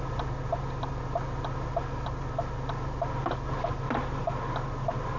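Car turn-signal indicator ticking evenly at about three clicks a second, over the low steady hum of the idling car. Two louder knocks come near the middle.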